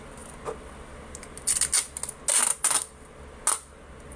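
Paper rustling and crinkling as it is handled on a wooden table, in three short bursts about two, two and a half, and three and a half seconds in.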